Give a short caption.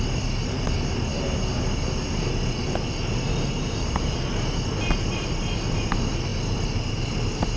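Night-time insect chorus: crickets chirring steadily and high-pitched, with a few faint clicks scattered through.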